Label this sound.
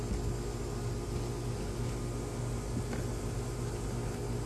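spoon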